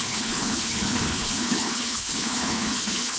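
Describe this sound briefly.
Titan 1500 airless paint sprayer spraying paint.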